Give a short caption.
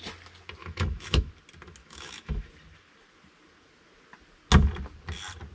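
Clicks, knocks and rattles of a John Deere 35G mini excavator's side access panel being unfastened and handled.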